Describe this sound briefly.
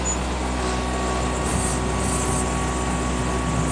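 John Deere F935 front mower's diesel engine running steadily under load as the loader bucket pushes slush and snow.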